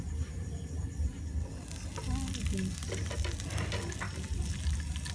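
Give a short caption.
Chopped garlic frying in olive oil in a pan, sizzling.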